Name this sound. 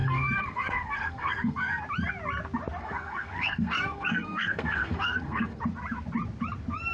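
puppy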